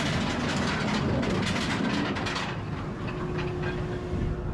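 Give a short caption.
Riding aboard SheiKra, a B&M dive coaster: the train rumbling and clattering along its track, with rushes of wind on the microphone.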